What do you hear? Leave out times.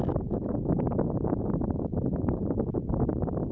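Wind buffeting the camera microphone on an open chairlift: a loud, steady low rumble.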